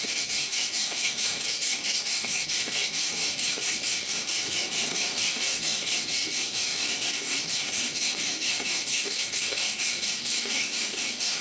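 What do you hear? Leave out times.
Model single-cylinder horizontal mill steam engine running on live steam, its exhaust steam hissing in a fast, even beat: the engine is running smoothly and sweetly.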